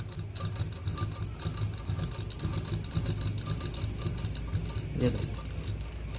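Romy household sewing machine running steadily while sewing a test seam, its needle and feed going with a fast, even rattle of stitches.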